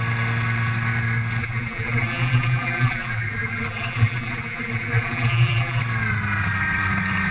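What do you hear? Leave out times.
An RC model airplane's motor and propeller, heard up close from on board.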